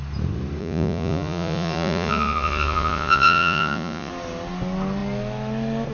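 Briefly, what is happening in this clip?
Car engine accelerating hard from a standing start.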